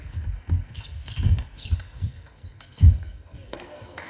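Table tennis play: an irregular string of sharp knocks and low thumps from the ball, bats and players' shoes on the court floor, loudest at the start and about three seconds in.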